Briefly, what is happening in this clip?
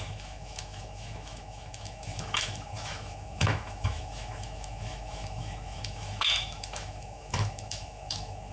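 Wooden rolling pin knocking and tapping on a rolling board as paratha dough is patted out by hand and rolled flat: irregular sharp clicks and knocks.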